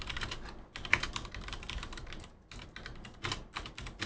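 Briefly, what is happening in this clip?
Clicks of typing on a computer keyboard.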